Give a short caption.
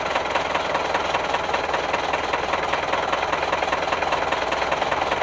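Diesel engine idling with a steady, even clatter.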